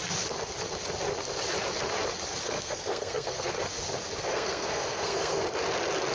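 Strong wind buffeting the microphone, a loud, continuous rushing noise that rises and falls unevenly in gusts, over choppy water.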